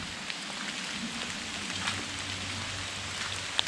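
Steady outdoor background hiss with a faint low hum that comes in about halfway through, and a couple of faint clicks.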